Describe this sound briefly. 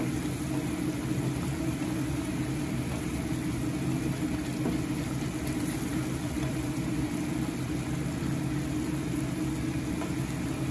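Steady low mechanical hum, like a motor or fan running, over a chicken and tomato curry simmering in a stainless steel pan.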